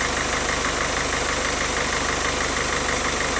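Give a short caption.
Peugeot 407 1.6 HDi diesel engine idling steadily while running on injection-cleaning fluid fed through a closed circuit. A hiss ('fshfsh') comes from the turbo, because the turbo hose is left disconnected.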